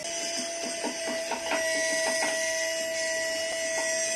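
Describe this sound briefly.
Table saw on a combination woodworking machine running and ripping a rough, bark-edged board: a steady motor hum under the blade's high cutting noise, with a few brief breaks.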